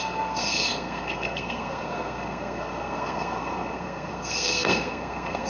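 Steller's jays giving short, harsh calls, mostly in pairs. A single sharp axe strike on firewood rings out about four and a half seconds in, louder than the calls.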